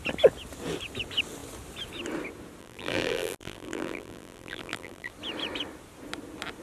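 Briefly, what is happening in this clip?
Young chickens peeping in quick runs of short, high chirps.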